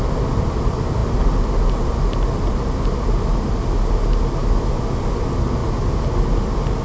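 Steady low rumble of road and engine noise inside a moving car, with a few faint ticks.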